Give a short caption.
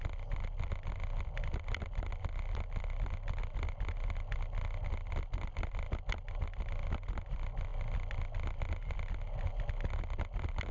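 Wind rushing over the microphone of a camera riding on a bicycle, a steady deep rumble for the whole time, with frequent short knocks and rattles from the mount as the bike goes over the path surface.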